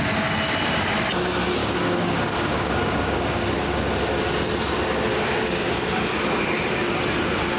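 Steady low engine rumble of vehicles on the road, with rapid pulsing and a few steady tones over it.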